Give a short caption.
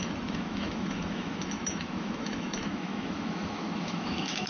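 Light metallic clinks and clicks of steel clamp hardware being handled as the workpiece is unclamped on a milling machine table. A few single clicks.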